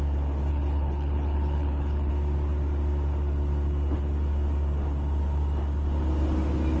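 Outboard motor on a small aluminium boat running steadily at speed, its low, even drone mixed with the rush of water from the wake.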